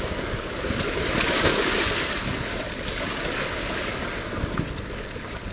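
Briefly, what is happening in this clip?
Heavy, churning water from a dam's tailrace release, rushing steadily past the rocky bank, with wind on the microphone.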